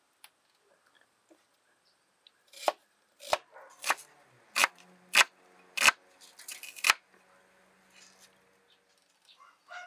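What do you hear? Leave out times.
Broad kitchen knife chopping turmeric and ginger root on a wooden cutting board: irregular sharp knocks of the blade on the board.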